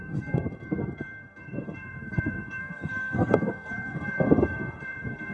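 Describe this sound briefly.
Railroad grade-crossing warning bells ringing steadily, the signal for an approaching train.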